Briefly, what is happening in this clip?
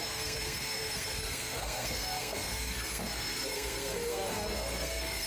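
Steady rushing background noise, with the faint sounds of fried rice being eaten by hand: chewing and a few soft clicks.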